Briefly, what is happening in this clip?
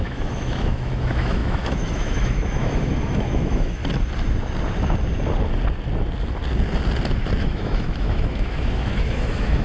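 Wind rushing over the action camera's microphone during a fast downhill skateboard ride, over the rumble of the cruiser board's wheels rolling on asphalt. The noise is loud and steady.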